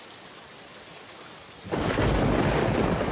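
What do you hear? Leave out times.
Thunderstorm: steady rain throughout.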